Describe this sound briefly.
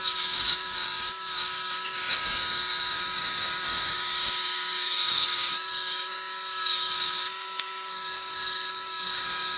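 Electric scroll saw running steadily and cutting a pine board, its reciprocating blade working around an inner curve. A band saw cutting pine opens the sequence.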